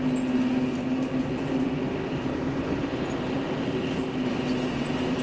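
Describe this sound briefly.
CNC double-column vertical lathe (VTL-100CNC) running, turning the outer diameter of a large steel ring: a steady machine drone with a low hum that wavers slightly in pitch, a thinner high whine above it and the hiss of the cut.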